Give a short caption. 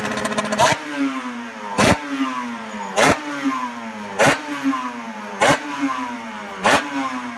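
Suter MMX 500 V4 two-stroke race engine, on a stand.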